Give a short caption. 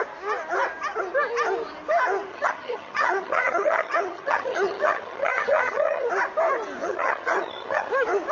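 German shepherd barking without a break in rapid, excited barks with yips and whines between them, at the decoy during protection training.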